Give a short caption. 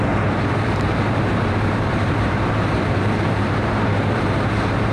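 Ferry underway: a steady low engine hum under a constant, even rushing noise.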